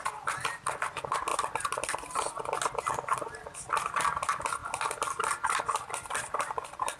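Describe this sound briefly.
Homemade slime being kneaded and squeezed by hand, a rapid, irregular stream of wet clicks and pops.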